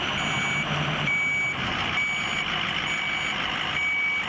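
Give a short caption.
Truck's 6.0L V8 turbo diesel running steadily.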